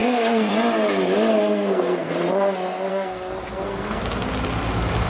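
Rallycross race car engine revving, its pitch rising and falling repeatedly before fading about two and a half seconds in. A low engine rumble follows, with another engine note coming in near the end.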